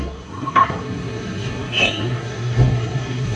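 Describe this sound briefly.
Butcher's cleaver chopping meat on a wooden tree-trunk block.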